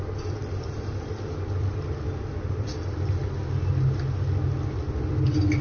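Cabbage pakoras deep-frying in hot oil in a kadhai: a steady sizzle with a few sharp crackles as more dollops of batter go into the oil.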